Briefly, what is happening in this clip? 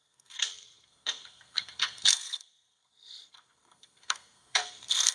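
Steel bolts and tools clinking in short, separate clusters of sharp metallic clicks as the pump's bearing cap bolts are taken out and set down.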